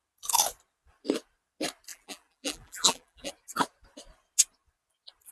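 Close-miked eating: a bite into a raw cucumber stick followed by chewing, a string of sharp, irregular crunches and wet mouth sounds.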